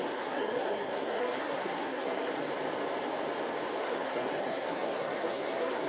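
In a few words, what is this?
hair dryer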